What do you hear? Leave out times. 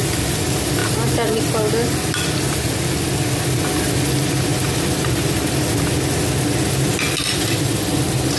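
Chopped onions and ground spices sizzling in hot oil in an iron kadhai while being stirred, with a few sharp clicks.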